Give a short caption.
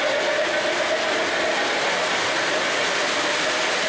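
Three-rail O-gauge model trains running on metal track: a steady rolling noise of wheels and motors.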